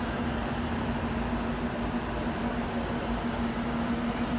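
Steady drone of an idling coach, a constant hum with an even low rumble beneath it.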